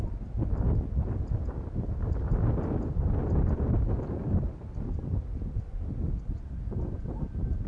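Wind buffeting the microphone in uneven gusts, with crackling rustle of dry grass and crop stalks.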